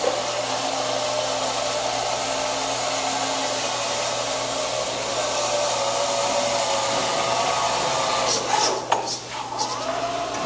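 Small DC gear motors of a student-built robot vehicle whirring with a faint wavering whine as it drives across a tile floor. A few quick clicks and knocks about eight and a half seconds in.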